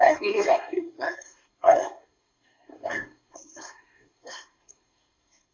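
A pet dog barking, a quick run of barks and then a few single barks about a second apart, stopping about four and a half seconds in; it is heard through a video-call microphone. The dog is warning that someone is arriving.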